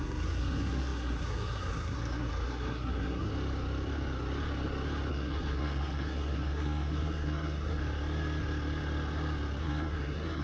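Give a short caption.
Motorcycle engine running steadily as the bike is ridden along a rough off-road track.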